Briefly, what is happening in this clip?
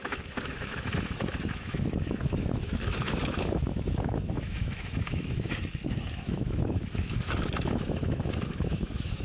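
Yeti SB4.5 mountain bike bombing down rough dirt singletrack: a constant uneven clatter of chain, frame and tyres over bumps and rocks, under a heavy low rumble of wind on the microphone.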